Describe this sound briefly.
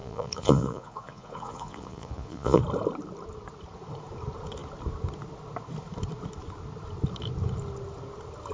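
Underwater sound picked up by a submerged camera.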